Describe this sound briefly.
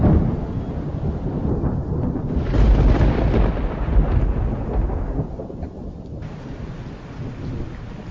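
Thunder over steady rain.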